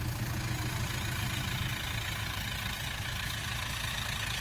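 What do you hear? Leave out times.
Heavy diesel engines of earthmoving machinery running.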